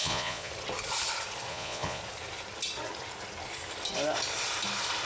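Sliced aubergines, onions and peppers sizzling in a stone-coated frying pan as they are stirred with a spatula. The steady frying hiss is broken by a few short scrapes and knocks of the spatula against the pan.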